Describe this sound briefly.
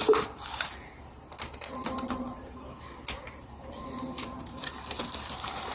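Keys on a ThinkPad T460's replacement aftermarket laptop keyboard being pressed one after another, light irregular clicks with short pauses, as each key is tested in turn.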